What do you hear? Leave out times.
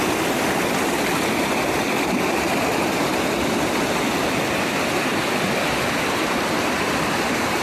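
A fast-flowing creek rushing through white-water rapids, a steady, even rush of water.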